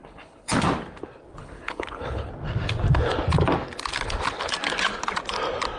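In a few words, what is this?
shotgun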